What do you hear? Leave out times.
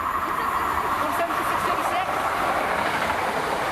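CrossCountry Class 170 Turbostar diesel multiple unit passing close on the near line, a steady rumble of wheels on rails and underfloor diesel engines.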